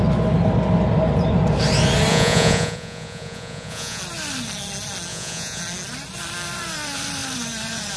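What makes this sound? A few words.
rotary tool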